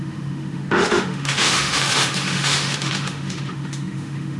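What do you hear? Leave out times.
Kitchen handling sounds over a steady low hum.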